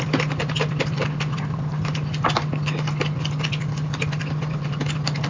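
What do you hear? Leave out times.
People eating: chewing, with many small irregular clicks and scratches of utensils against bowls, over a steady low hum.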